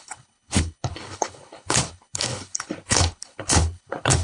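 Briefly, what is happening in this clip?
Glossy slime being kneaded and pressed by hand.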